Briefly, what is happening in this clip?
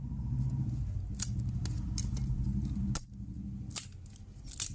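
A motor vehicle engine hums low and steady.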